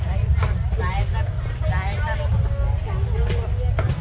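Market chatter: several people talking, with no single clear voice, over a steady low rumble and a few sharp clicks.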